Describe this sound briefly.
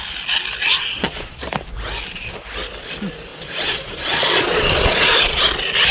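Xinlehong Q901 1/16-scale brushless RC buggy driving: its electric motor whines, rising and falling in pitch as the throttle comes on and off, over rasping running noise.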